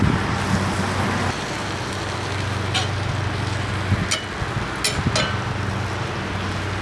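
Sliced beef sizzling on a very hot skillet over a steady low hum, with a few sharp metal clicks of the spatula against the pan from about three seconds in.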